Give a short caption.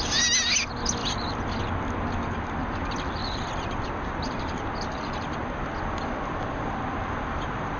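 Western scrub jay nestlings begging to be fed.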